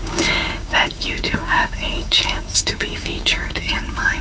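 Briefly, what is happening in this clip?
A woman whispering close to the microphone, soft whispered speech broken by short pauses, with small clicks.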